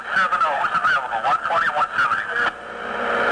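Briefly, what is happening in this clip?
Fire department two-way radio traffic: clipped, narrow-band voices over the dispatch channel, too garbled to make out.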